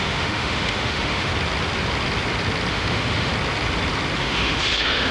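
Steady shop background hiss, with a short rasp of blue painter's tape being pulled off the roll near the end.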